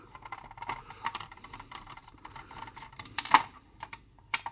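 Screwdriver turning small screws out of a plastic computer-interface casing, with light clicking and scraping of the tip and plastic. There is a sharper knock of plastic about three and a half seconds in and a smaller click about a second later.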